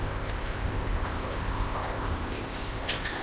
haan, marktpassage
steps and toy machine for kids
project: : resonanzen - neanderland - social ambiences/ listen to the people - in & outdoor nearfield recordings
21 April 2008